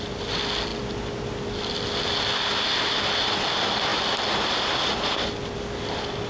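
Fingers scratching and rustling on a carpet to tempt a kitten: a short scratchy burst, then a longer stretch of scratching lasting a few seconds, with a couple of light clicks near the end.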